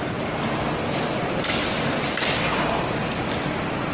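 Steady hiss and hum of a large hall's room noise, with a handful of sharp, short clicks in the second half.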